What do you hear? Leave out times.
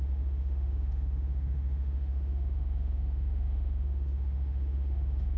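Scania truck's diesel engine running with a steady low drone, heard from inside the cab as the truck pulls up a snowy road.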